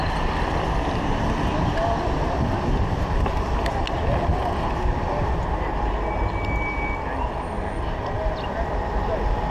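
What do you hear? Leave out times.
Steady rumbling ride noise from a chest-mounted action camera on a moving bicycle: wind on the microphone and tyres on the road, with motor traffic around.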